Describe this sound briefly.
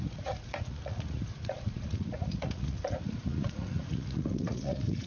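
Stir-frying in a frying pan: a spatula clicks and scrapes against a plate and the pan as chopped ingredients are pushed in and stirred, over a steady sizzle.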